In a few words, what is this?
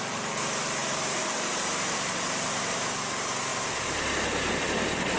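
mower engine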